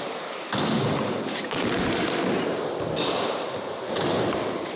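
Skateboards popping and landing: a run of about five sharp knocks, with steady noisy rolling between them.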